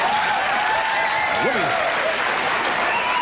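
Studio audience applauding, with cheers and whoops over the clapping; the sound cuts off abruptly at the end.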